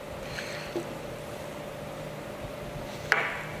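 Steady low room hum with a faint tick about a second in and a short burst of noise shortly before the end.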